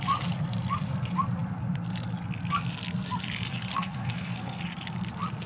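Water pouring quietly from a plastic watering can onto dry soil.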